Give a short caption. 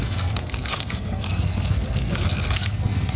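Dry banana leaves crackling and rustling as they are folded and pressed down by hand around a pot, in many short irregular crackles over a steady low hum.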